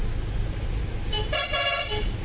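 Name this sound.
truck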